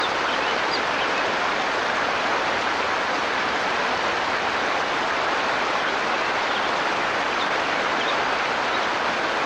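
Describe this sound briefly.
Mountain creek flowing over rocks: a steady, even rush of water.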